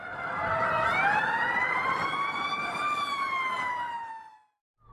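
Fire-engine siren wailing, rising and then falling over about four seconds over a noisy rush, and cut off abruptly. A second falling siren tone begins near the end.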